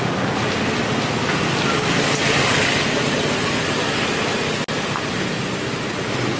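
Steady street noise of traffic, an even hiss-like roar with no single vehicle standing out; it drops out for an instant about four and a half seconds in.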